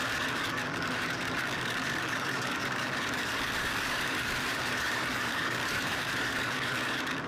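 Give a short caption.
Hyundai rally car's engine running hard under way, heard loud from inside the stripped cabin.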